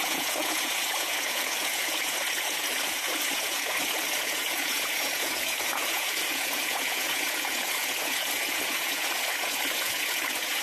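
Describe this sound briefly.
Steady trickle of running water at a koi pond.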